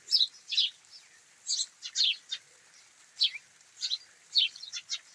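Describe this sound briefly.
A flock of sparrows chirping: a steady run of short, high chirps, one after another and sometimes overlapping.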